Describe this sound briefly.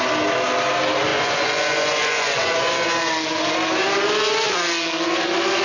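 Formula 3 race cars' V6 engines running at high revs along the circuit, several cars one after another, their engine notes rising and falling as each one passes.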